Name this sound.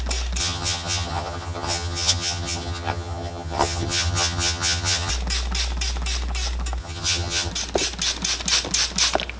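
hammer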